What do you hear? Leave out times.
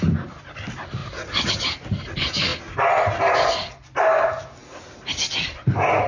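Samoyed dogs barking during play over a rope toy: several short, loud barks at irregular intervals.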